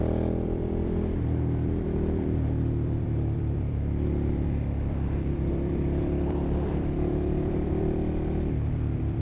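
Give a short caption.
KTM motorcycle engine under way, its pitch rising and falling with the throttle.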